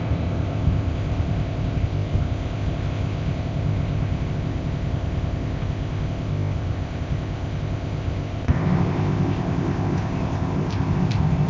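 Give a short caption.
Inside a passenger train coach arriving at a station: a steady low rumble with a constant hum.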